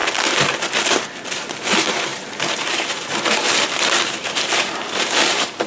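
Rustling, crinkling handling noise with many small clicks, as stacks of trading cards are picked up and flipped through.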